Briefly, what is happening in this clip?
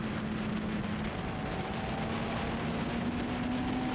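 Motorcycle engine running at a steady cruise, with wind rushing over the microphone.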